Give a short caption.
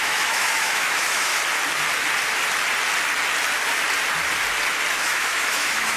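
Large concert-hall audience applauding, breaking out abruptly and keeping up at a steady level.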